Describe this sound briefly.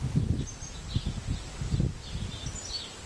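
Outdoor ambience: wind buffeting the microphone in uneven low rumbles, with small birds giving short high chirps here and there.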